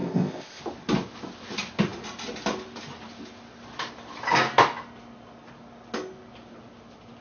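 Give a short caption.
Kitchen clatter of dishes, pots and utensils being handled and set down.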